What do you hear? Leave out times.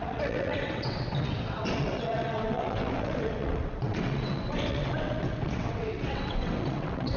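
Futsal balls being kicked and bouncing on a wooden gym floor, with repeated short thuds echoing in a large hall, over the chatter and calls of players.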